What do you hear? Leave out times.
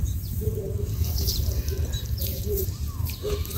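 Short scattered bird calls, some gliding in pitch, over a low steady rumble.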